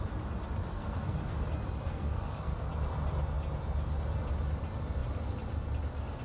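A steady low rumble with a faint hiss above it, like running machinery in the background, with no clicks or knocks.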